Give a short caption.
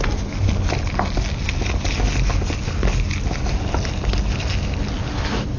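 Shredded mozzarella sprinkled by a gloved hand onto a tray pizza: many small, soft ticks as the shreds land on the tomato slices.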